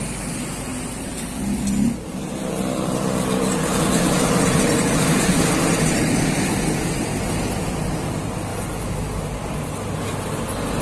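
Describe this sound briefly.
Road traffic passing close by: trucks and motorcycles going past with tyre noise and engine rumble.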